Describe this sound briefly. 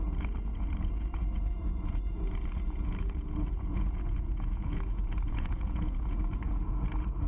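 Mountain bike riding fast on a dirt fire road: heavy wind rumble on the camera microphone, with tyre noise on the gravelly track and a steady scatter of clicks and rattles from the bike.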